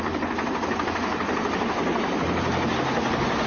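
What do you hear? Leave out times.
Small helicopter flying low and close on its approach to land, its rotor beating rapidly and getting louder as it nears.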